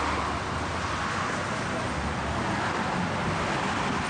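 Road traffic on a city street: a steady rush of passing cars with a low rumble.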